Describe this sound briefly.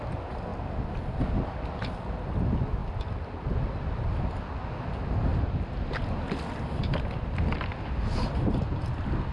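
Wind buffeting the microphone of a camera on a fishing kayak over water slapping against the hull, with occasional sharp clicks.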